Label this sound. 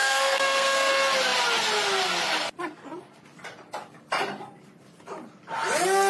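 power tool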